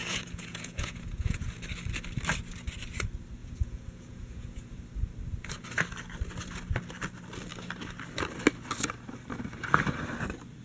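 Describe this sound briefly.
Cardboard light-bulb box being opened and handled by hand: its flaps and cardboard insert rustle, scrape and click.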